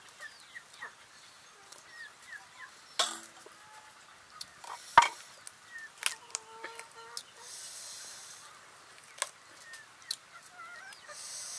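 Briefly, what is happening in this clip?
Close-up eating sounds of grilled duck: wet chewing and lip-smacking clicks, with crackly tearing of the roasted skin and meat by hand and a couple of sharper snaps. Chickens cluck and birds call in the background.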